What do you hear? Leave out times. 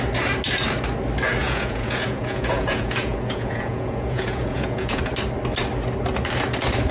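A strut spring compressor being unwound to release the pressure on a freshly fitted lowering spring: first a run of scattered clicks.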